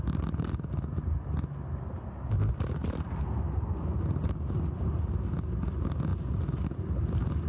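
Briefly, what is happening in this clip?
A bicycle being ridden on pavement: steady low wind rush on the microphone with tyre rumble, and many small knocks and rattles as the bike goes over cracks and bumps.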